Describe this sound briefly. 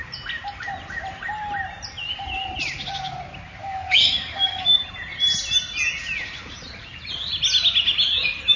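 Several birds chirping and calling: many short, high notes and quick trills overlapping.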